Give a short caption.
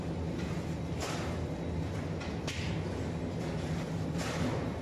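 Automatic lavash bread production line, dough sheeter and conveyor oven, running with a steady mechanical hum.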